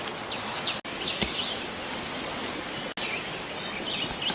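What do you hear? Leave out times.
Forest ambience: many short bird chirps scattered over a steady hiss, with a few sharp knocks and rustles from tree branches being climbed and shaken.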